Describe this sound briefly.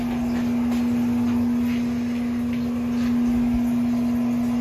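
A steady hum at one clear pitch, with a faint low rumble and light hiss beneath it.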